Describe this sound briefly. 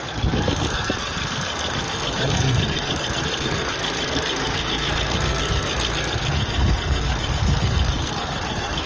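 Four-cylinder petrol engine of a TMT K01 light truck idling, heard close up through the open engine hatch under the cab seat, with a fast, even ticking over its steady running.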